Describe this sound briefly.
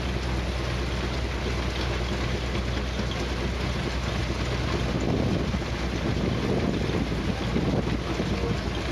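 Threshing machine running steadily: a continuous low mechanical drone under the rushing of threshed straw being blown out of its pipe.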